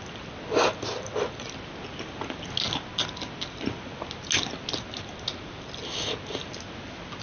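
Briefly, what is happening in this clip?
Close-miked eating: chewing with irregular crisp crunches from biting fried wonton skins, between mouthfuls of noodles.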